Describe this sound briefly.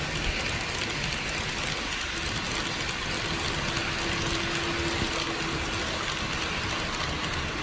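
KATO N gauge E001 TRAIN SUITE Shiki-shima model train running past on the layout track: a steady rolling hiss of small wheels on the rails that swells as the train passes close.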